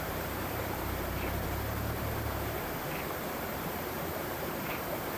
Bolulla - Province d'Alicante - Espagne
Ambiance du soir sur le pont - quelques grenouilles....
ZOOM F3 + AKG 451B